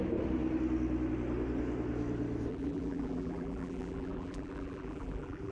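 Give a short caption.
Road traffic.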